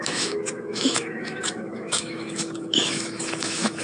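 Small scissors snipping through the thick fabric of a plush toy: several separate, sharp snips, the fabric really hard to cut.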